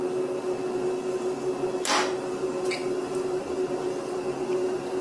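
Small camera parts handled on a tabletop: one sharp click about one and a half seconds in, then a couple of fainter ticks, over a faint steady hum.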